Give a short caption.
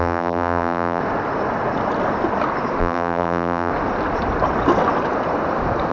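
Steady rushing of fast river current flowing over and around rocks.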